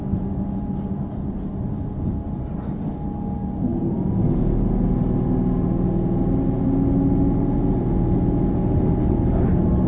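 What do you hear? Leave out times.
Interior of an Alstom Comeng electric suburban train under way: a steady rumble of wheels on rail and traction motors with a faint steady whine.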